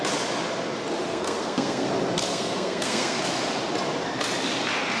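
Badminton rackets striking a shuttlecock in a rally, sharp hits about a second apart over a steady hall noise.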